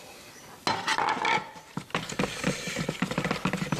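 Paint spatula scraping and tapping against the rim and inside of a plastic bucket while two-pack paint is mixed. A sharp knock comes about a second in, followed by a quick, irregular run of small clicks and taps.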